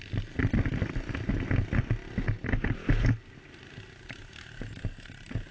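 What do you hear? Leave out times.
Dirt bike engine running as the bike is ridden over a bumpy dirt trail, heard from a camera on the bike, with many sharp rattling knocks from the ruts.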